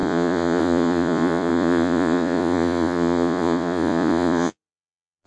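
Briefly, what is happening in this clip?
Rotary brush floor machine running steadily, its motor humming as the pad scrubs stone tile.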